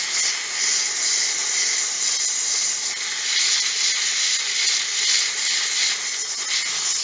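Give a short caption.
Handheld steam cleaner hissing steadily as it blasts steam into an aluminium compressor housing.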